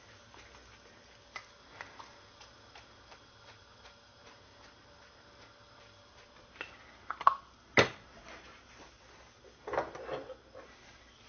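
Flatbread frying in a shallow pan of hot oil, sizzling with scattered small pops and crackles. Two sharp knocks about eight seconds in, the second the loudest sound, and a brief clatter near the end.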